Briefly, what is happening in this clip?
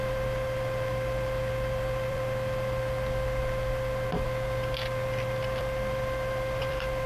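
Steady electrical hum.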